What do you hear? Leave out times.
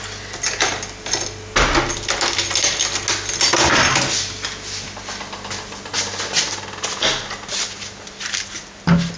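Irregular clicks, taps and rustles of a phone being handled and moved about.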